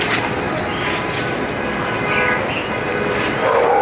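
A bird giving a few short, high, falling whistled calls, spaced well apart. Near the end a dog barks.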